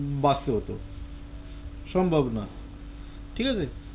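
A man lecturing in short phrases with pauses between them, over a steady high-pitched whine in the background.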